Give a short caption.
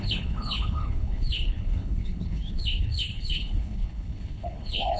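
Small birds chirping in quick runs of short, high notes throughout.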